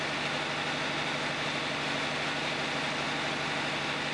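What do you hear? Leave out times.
Wood-Mizer LT40 Wide portable bandsaw mill running steadily, engine and band blade going.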